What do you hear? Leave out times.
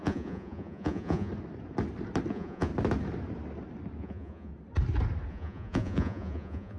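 Aerial firework shells bursting in quick succession.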